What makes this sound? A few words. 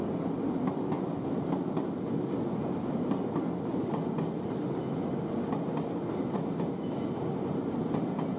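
train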